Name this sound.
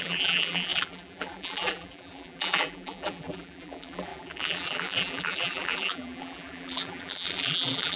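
drill press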